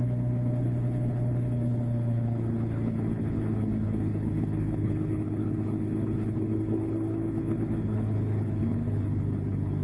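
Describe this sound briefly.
Classic Mini race car's BMC A-series four-cylinder engine running hard at high revs, heard from inside the cabin. The engine note holds steady for long stretches.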